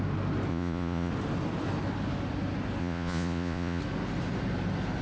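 Steady rumble and low hum of running noise inside a 2016 PT INKA executive passenger carriage, with a single sharp click about three seconds in.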